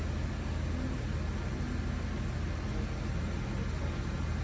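Diesel multiple-unit railcar idling at a standstill, giving a steady low engine hum.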